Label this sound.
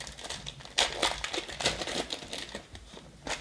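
card pack wrapper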